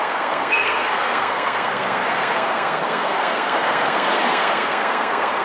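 Steady hiss of road traffic, cars driving past on a city street, with one short click about half a second in.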